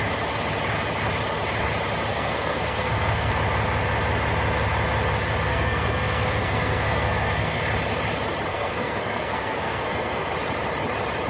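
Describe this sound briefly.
Carrier Transicold XTC trailer refrigeration unit running steadily: its diesel engine and fans, with a low hum that swells slightly now and then.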